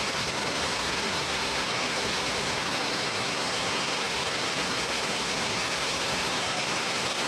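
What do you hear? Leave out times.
Straight-drop waterfall pouring steadily into its plunge pool: a constant, even rushing hiss of falling water.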